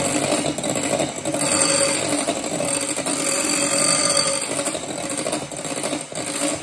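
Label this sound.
hand mixer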